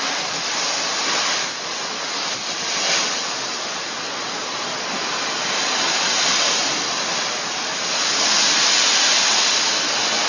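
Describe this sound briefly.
Sea water rushing and foaming along the hull of a moving cruise ship, with wind blowing over the microphone.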